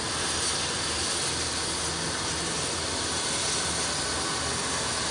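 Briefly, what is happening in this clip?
Air ambulance helicopter's turbine engines and rotor running steadily on the ground, a loud continuous whine and rush as it prepares for take-off.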